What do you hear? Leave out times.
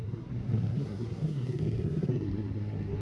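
Road traffic.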